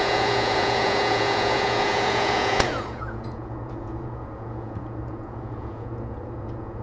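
Heat gun running with a steady blowing hiss and whine. It is switched off with a click about two and a half seconds in and winds down, leaving only faint light taps.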